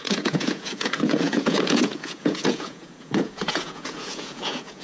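Hands rummaging through cardboard packaging and opening an orange plastic reloading-die case, making rustling and scraping with scattered clicks. One sharp click comes a little past halfway.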